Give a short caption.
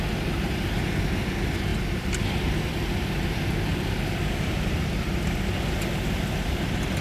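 Concrete mixer truck's diesel engine running steadily while the truck discharges concrete down its chute, a constant low drone with a few faint ticks.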